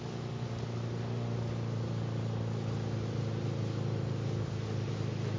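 Towing motorboat's engine running steadily at speed, with a constant rush of wind and water. The sound cuts off abruptly near the end.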